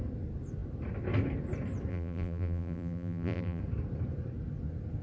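Steady low wind rumble on the microphone, with a few brief rasping scrapes about a second in and again near three and a half seconds in.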